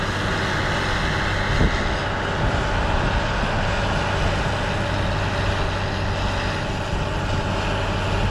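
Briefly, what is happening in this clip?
Diesel engine of a John Deere tractor running steadily under load as it pulls a multi-row seed planter across the field, a continuous drone with a low hum.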